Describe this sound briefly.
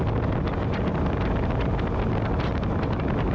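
Outboard motor driving a small speedboat at speed: a steady engine drone under rushing wind and water noise.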